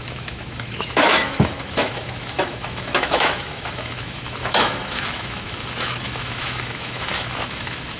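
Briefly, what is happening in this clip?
Metal clicks and knocks as a propane regulator tube is fitted into a two-burner camp stove and a small propane cylinder is handled and screwed onto it. The clicks are scattered.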